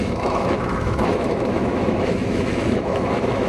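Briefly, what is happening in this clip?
Wind rushing over a skydiver's helmet-camera microphone.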